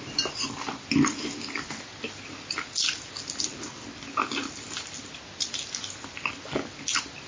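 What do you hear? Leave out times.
Close-up eating sounds of a person eating chicken and rice by hand: soft chewing and lip smacks, with sharp wet mouth clicks scattered throughout.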